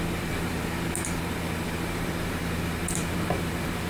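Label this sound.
clicks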